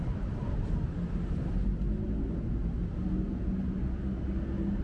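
Steady low rumble of city traffic, with a faint even drone joining about two seconds in.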